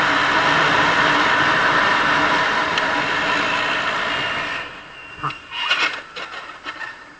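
Steady wind and riding noise rushing over a two-wheeler's camera, dropping off sharply about four and a half seconds in. It is followed by a few short knocks and clatters as a scooter ahead collides with a taxi.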